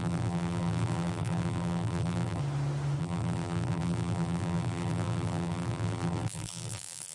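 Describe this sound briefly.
A steady low hum from the welding equipment.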